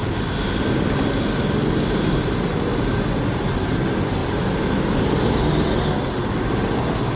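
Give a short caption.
Go-karts running laps on an indoor track, heard from on board: a steady, continuous drive and tyre noise with other karts close by.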